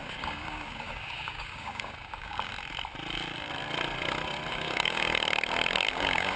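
Motocross bike engine revving up and down while ridden hard, heard from a camera mounted on the bike, with wind buffeting the microphone and rattles and knocks from the chassis over the rough ground. The engine gets louder and brighter about four and a half seconds in.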